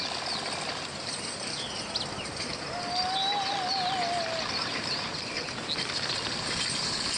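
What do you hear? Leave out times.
Birds chirping steadily over the faint rattle of a mule-drawn hay rake moving through cut hay.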